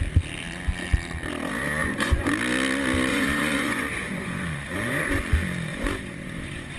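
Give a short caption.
Motocross dirt bike engine revving hard, its pitch climbing and dropping again and again as the rider accelerates, shifts and backs off around the track, with wind on the helmet-mounted microphone and sharp thuds scattered through.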